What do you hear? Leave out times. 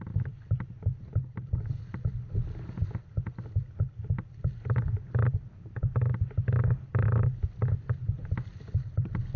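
Kayak hull moving through choppy sea, water slapping and splashing against it in quick irregular hits over a steady low rumble.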